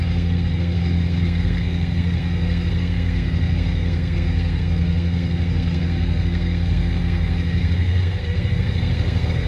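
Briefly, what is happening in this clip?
Skyranger ultralight's Rotax 582 two-stroke twin engine and propeller droning steadily in cruising flight, heard from a mic outside on the wing strut.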